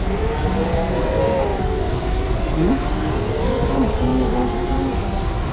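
Whine of a small FPV quadcopter's electric motors and propellers, its pitch rising and falling as the throttle changes, over a steady hiss.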